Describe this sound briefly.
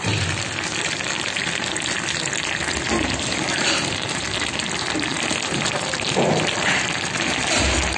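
Food sizzling in a clay tajine: a dense, steady hiss with scattered pops.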